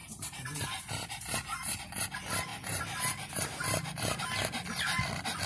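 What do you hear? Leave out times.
Pug puppy panting, a quick, breathy rhythm that runs on throughout.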